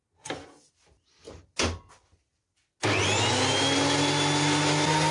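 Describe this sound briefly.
Scattered clicks and knocks of handling.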